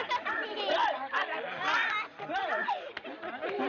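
Speech only: loud voices of a man and a woman arguing.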